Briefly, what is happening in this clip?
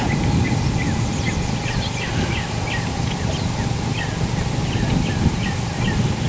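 Wind noise on the microphone, with small birds chirping over and over in the background.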